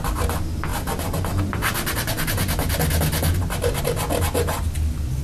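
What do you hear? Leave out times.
Paintbrush stroking across textured watercolour paper.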